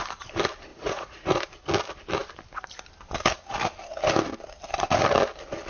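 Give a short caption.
Frozen ice coated in matcha milk powder being bitten and chewed.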